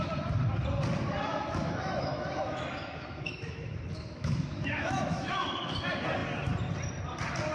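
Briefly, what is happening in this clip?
Volleyball rally in a large gymnasium: players' shouted calls with sharp slaps of the ball being struck and hitting the hardwood floor, echoing in the hall.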